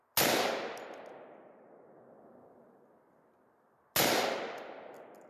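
Two shots from an AR-15 rifle firing .223 steel-case ammunition, about four seconds apart, each ringing out with a long echo that fades over a second or so.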